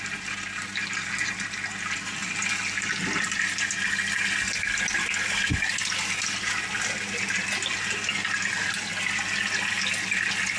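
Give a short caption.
Water splashing and trickling into a fish-rearing tank from its return hose, with a steady low hum underneath.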